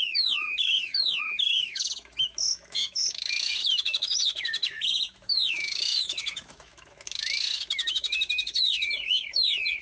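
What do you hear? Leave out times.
Asian pied starlings calling.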